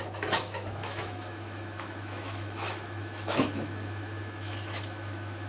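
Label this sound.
arc welder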